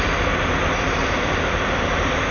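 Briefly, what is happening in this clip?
Steady low hum and rumble of a diesel passenger train's engine running at the platform.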